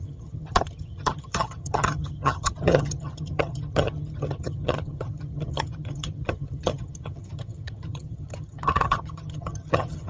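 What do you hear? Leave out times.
Close-miked crunching and chewing of dry khadi clay in the mouth: a dense, irregular run of crisp crunches and clicks, a few louder bites standing out, over a steady low hum.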